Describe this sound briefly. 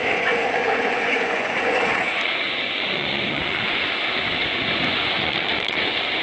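Skateboard wheels rolling fast over rough asphalt close to the microphone: a loud, steady rumbling hiss.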